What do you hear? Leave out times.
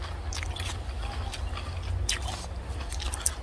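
Someone chewing a bite of crisp wild apple close to the microphone: soft, irregular crunches over a steady low rumble.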